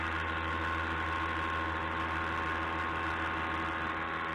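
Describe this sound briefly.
Paramotor engine and propeller running at a steady cruise throttle: a loud, even engine note that holds one pitch.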